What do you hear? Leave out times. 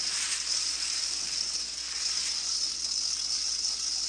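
Hand-cranked lottery ball drums spinning.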